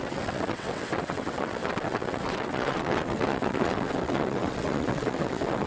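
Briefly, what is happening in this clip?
Strong storm wind buffeting the microphone in a steady rush, over the wash of a rough, whitecapped sea.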